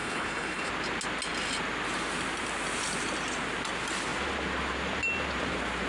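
A few sharp clicks and clinks of small hard objects, the loudest near the end with a brief high ring, over a steady rushing hiss.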